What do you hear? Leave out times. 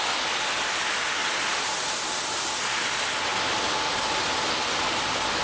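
Automatic carpet washing machine's spray nozzles jetting water onto a rug: a steady rain-like hiss, over a faint steady hum from the running machine, with a few brief knocks.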